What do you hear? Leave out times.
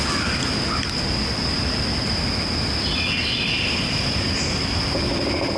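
A steady high-pitched insect drone.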